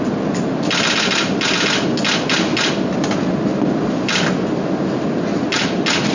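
Camera shutters firing in short rapid bursts, about eight of them from the second second onwards, over a low steady room hum.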